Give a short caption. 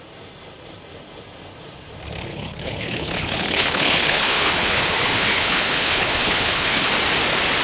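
Touchless car wash's high-pressure water jets spraying against the car, heard from inside the cabin.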